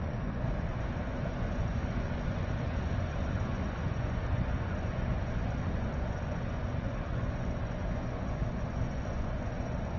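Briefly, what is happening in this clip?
A high-speed jetfoil under way at low speed: a steady roar from its gas turbines and water jets, with a thin high whine held throughout.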